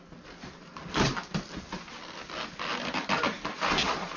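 Large cardboard box being cut and torn open, its flaps pulled back: a loud rip about a second in, then a longer stretch of scraping and rustling cardboard.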